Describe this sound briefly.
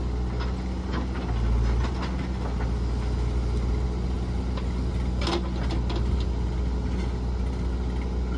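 Diesel engine of a JCB 3DX backhoe loader running, with a tractor engine alongside.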